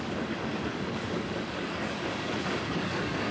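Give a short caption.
Covered hopper cars of a freight train rolling past, the steady rumble and clatter of steel wheels on the rails.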